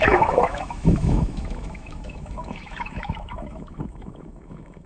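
Water splashing and gurgling, loudest in the first second or so, then fading away.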